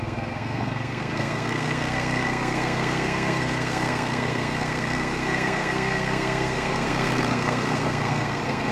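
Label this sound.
ATV engine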